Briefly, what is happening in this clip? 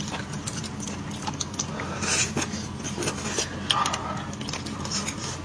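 Eating beef bone marrow: a metal knife scraping and clicking against the bone and plate in many small ticks, with a few short sucking and smacking mouth sounds as marrow is eaten straight from the bone.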